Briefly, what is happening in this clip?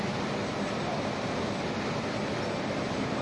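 A 6-colour, 80 cm flexographic printing press running, its rollers and web drive making a steady mechanical noise with a low hum underneath.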